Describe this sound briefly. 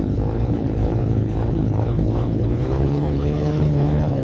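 Yamaha Raptor 700R ATV's single-cylinder engine running under throttle, its pitch rising and falling again and again as it revs up and eases off.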